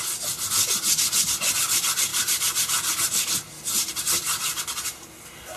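Hand rubbing back and forth over a freshly glued thin paper cover sheet on a book board, in quick repeated strokes. The rubbing comes in two spells, with a brief pause about three and a half seconds in.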